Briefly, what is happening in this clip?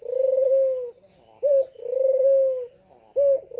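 Barbary dove (puter) cooing over and over.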